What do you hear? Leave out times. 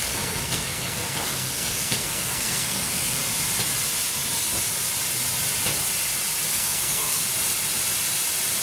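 Steam locomotive letting off steam.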